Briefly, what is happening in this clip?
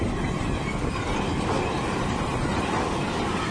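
Freight train of empty double-deck car-carrier wagons passing over a level crossing, wheels running on the rails.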